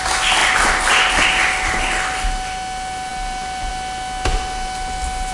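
Audience applauding briefly, dying away about two and a half seconds in, followed by a single knock a couple of seconds later. A steady electrical hum runs underneath.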